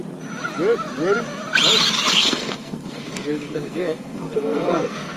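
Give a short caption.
Electric motor and gears of a scale RC rock crawler whining, rising and falling in pitch in spurts as the throttle is worked on a hill climb, with a few pauses.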